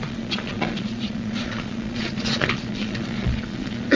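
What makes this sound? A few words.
cough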